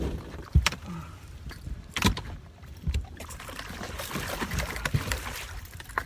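Knocks and clicks of rods, reel and gear being handled in a fishing boat while a hooked catfish is fought, a handful of sharp knocks spread through, over a low rumble and a soft hiss that swells near the middle.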